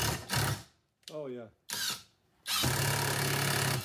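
Brushless cordless impact wrench on its lowest torque setting, with a hex-bit adapter, driving a long screw into a wooden beam. It runs in two short bursts, then in one steady run of about a second and a half near the end, its impact mechanism hammering with a low, even buzz.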